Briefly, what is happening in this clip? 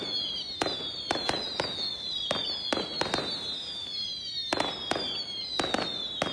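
Fireworks going off: a rapid, irregular string of loud bangs mixed with many overlapping short whistles that fall in pitch.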